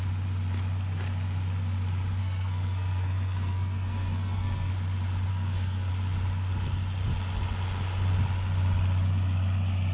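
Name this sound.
tractor engine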